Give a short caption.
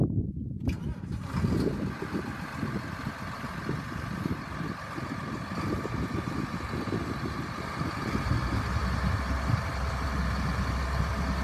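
Case IH 7110 tractor's six-cylinder diesel engine running as the tractor drives slowly forward.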